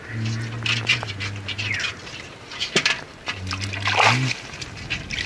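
A wet fishing net and the weeds and mud caught in it being picked over by hand: scattered clicks, crackles and wet rustles, the sharpest about four seconds in. A low, steady drone comes in twice, each time for one to two seconds.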